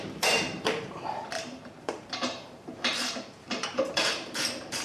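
Irregular metallic clinks and clatter of a wrench and socket working on a 12 mm torque converter bolt in an engine bay. There are about a dozen separate strikes, the sharpest about half a second in.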